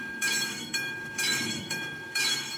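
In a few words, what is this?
crossing bell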